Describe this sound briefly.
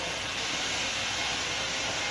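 Steady, even hiss, level throughout, with a faint steady hum under it.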